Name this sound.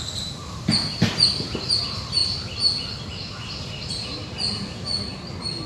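bird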